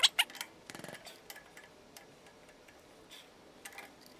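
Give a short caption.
Metal clicks and clinks of a chuck key tightening one jaw of a four-jaw lathe chuck down onto an aluminum shim.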